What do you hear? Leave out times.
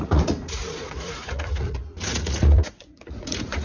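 Groceries being put away in a refrigerator-freezer: plastic-wrapped packages rustling and knocking as they are pushed into a drawer.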